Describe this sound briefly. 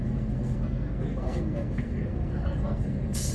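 Solaris Urbino 12 III city bus under way, its DAF PR183 diesel engine and ZF 6HP-504 automatic gearbox giving a steady low drone inside the cabin.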